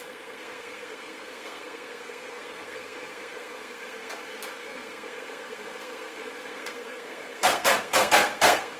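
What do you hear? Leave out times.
Metal utensil knocking and stirring in a frying pan of curry.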